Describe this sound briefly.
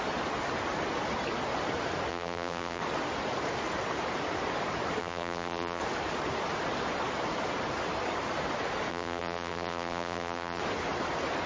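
Steady, even rushing noise like a stream or rain, unchanging throughout.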